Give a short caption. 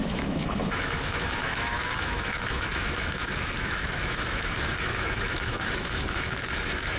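Thick sugary mango chutney bubbling on a low flame while a wooden spatula stirs it, a steady crackle of popping bubbles.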